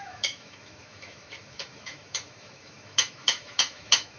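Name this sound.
rooster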